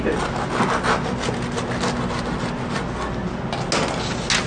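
Scratchy rubbing and scraping as a crusty schiacciata sandwich is handled and worked on a wooden cutting board, in quick irregular strokes. A sharp knock comes just before four seconds in, and a second one about half a second later.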